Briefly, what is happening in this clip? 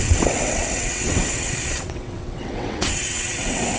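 Air hissing faintly through a Power Tank air filler's chuck into a tyre valve.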